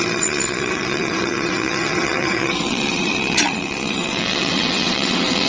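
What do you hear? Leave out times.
Hitachi ZX-series hydraulic excavator's diesel engine running steadily under load while it digs and loads a dump truck.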